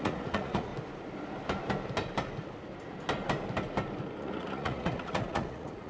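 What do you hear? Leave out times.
A steam train double-headed by a BR Standard 2MT and an LMS Jubilee 4-6-0 approaches and passes.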